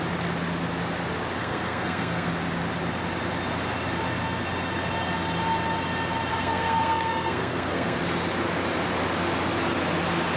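Taiwan Railways EMU700 electric multiple unit pulling slowly into a station platform, a steady running noise with a low hum. A thin steady tone sounds for about three seconds midway.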